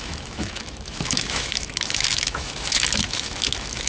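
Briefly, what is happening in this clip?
Plastic glove crinkling and wet food squelching as a gloved hand mixes raw hairtail slices with sliced vegetables and chilli-paste sauce in a foil tray.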